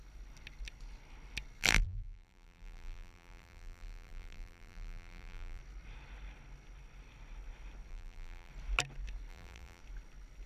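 Wind rumbling on a helmet camera's microphone while an enduro dirt bike rides a rough grassy trail, its engine faint underneath. Sharp knocks as the camera and bike jolt, the loudest about one and a half seconds in and another about eight and a half seconds in.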